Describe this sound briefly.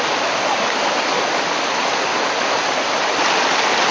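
Stream running over boulders.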